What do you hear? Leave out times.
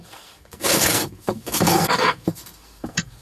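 Hammer driving a chisel against the riveted sheet-metal casing of an old water boiler to cut off its rivets: a long run of sharp, irregular metallic strikes.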